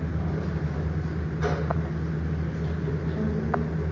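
Steady low hum of a room's background, with two brief faint clicks, one near the middle and one near the end.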